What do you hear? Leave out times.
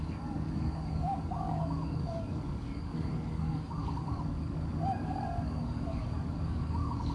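Wild birds calling.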